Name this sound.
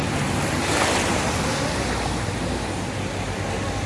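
waves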